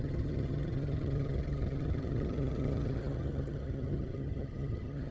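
Motorcycle engine running steadily while riding over a rough dirt road, with a continuous low rumble of engine and road noise.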